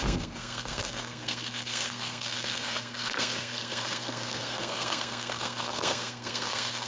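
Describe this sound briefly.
A cardboard box being opened and a part unwrapped from plastic bubble-wrap packaging: crinkling plastic with scattered taps, clicks and thumps. A steady low hum runs underneath.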